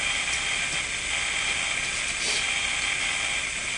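Steady background hiss with a high hum. Under it, a couple of faint soft rustles of gloved hands rubbing wet paper mache strips onto the form.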